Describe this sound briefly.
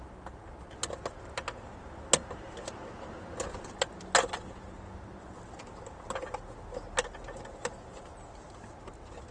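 Scattered sharp clicks, knocks and plastic rattles at uneven intervals as the wiring connectors are unplugged from a Toyota Tacoma's overhead console and the loose console is handled.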